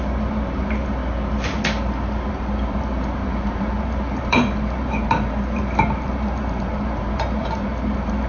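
Glassware clinking as a small beaker is handled against a water-filled glass tumbler. There is one sharp clink about four and a half seconds in, then two lighter ones close after it and a few faint taps, over a low steady hum.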